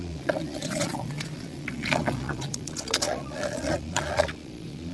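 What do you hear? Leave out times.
Plastic toy truck wheels rolling and scraping over dry dirt and small stones, with scattered crunches and clicks, over a low steady hum.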